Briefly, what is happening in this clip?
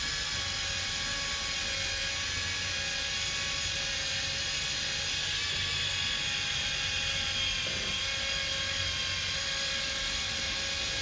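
Cordless mini rotary polisher running with a steady high whine, its small pad working cutting polish into the paint along the edge of a window moulding.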